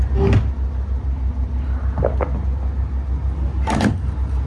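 Engine idling with a steady low pulsing hum, with a few short knocks over it: two close together about two seconds in and a louder one about four seconds in.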